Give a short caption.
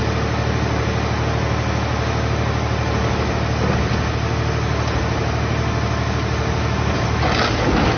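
Scrap car baler's hydraulic power unit running with a steady low hum and a thin high whine.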